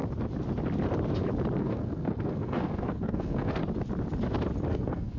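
Wind buffeting the microphone: a loud, steady low rumble that flutters with the gusts.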